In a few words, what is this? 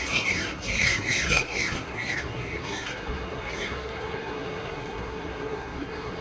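freight train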